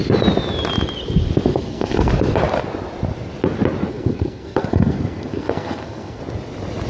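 Ground fountain firework spraying sparks: a high whistle, slowly falling in pitch, fades out about a second in, followed by irregular sharp pops and crackles.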